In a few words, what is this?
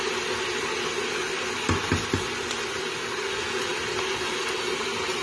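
wooden spoon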